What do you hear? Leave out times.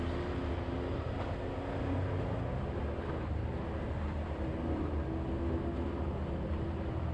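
Side-by-side UTV engine running steadily while driving, its pitch rising and falling a little as the throttle changes.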